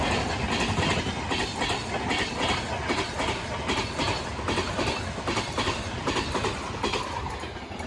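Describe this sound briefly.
Indian Railways express passenger train passing close by.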